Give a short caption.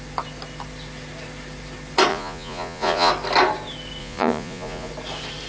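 Irregular metallic knocks and clanks as parts of a vintage stationary engine are handled and adjusted by hand.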